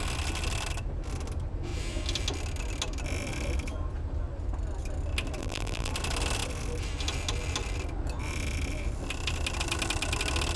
sea room, Novigrad, Croatia - moody tales
built in closet, open windows